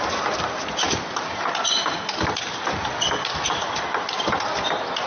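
Table tennis rally: a celluloid ball clicking rapidly off the bats and table in a fast back-and-forth exchange. Crowd noise starts to swell near the end.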